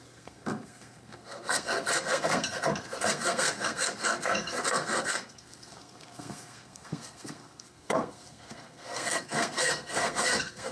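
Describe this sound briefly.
Shop-made wooden skewed rabbet plane cutting a cross-grain rabbet in maple.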